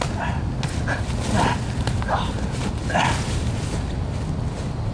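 Scuffling and a few sharp clicks from two people wrestling in dry leaves, with about five short yelps spread across the first few seconds.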